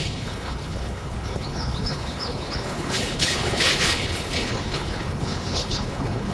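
Outdoor street ambience with a steady low background and small birds chirping. A few short noisy sounds are heard about three to four seconds in.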